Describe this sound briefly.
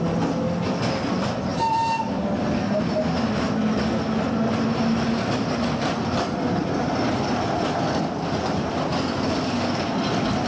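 Double-decker electric tram running on its rails close by, with steady wheel rumble and clatter over the track.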